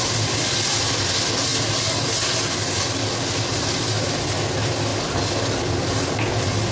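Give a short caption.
Onion, tomato and spice masala sizzling as it fries in a clay pot, stirred and scraped with a wooden spatula.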